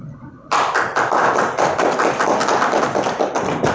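A small group of people applauding, breaking out suddenly about half a second in and slowly dying down toward the end.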